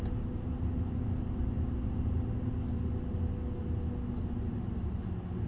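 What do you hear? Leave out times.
Mitsubishi Fuso Aerostar city bus running along the road, heard from the front seats inside the cabin: a steady diesel engine note with road rumble.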